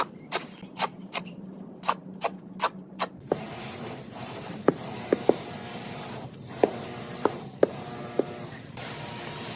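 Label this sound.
shovel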